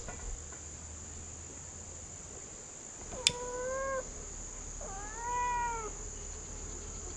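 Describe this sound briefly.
Steady, high-pitched chorus of insects.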